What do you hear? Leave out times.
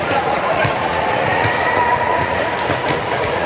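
Volleyballs being hit and bouncing on a hardwood court, in repeated sharp smacks, over the echoing hubbub of many voices in a large sports hall.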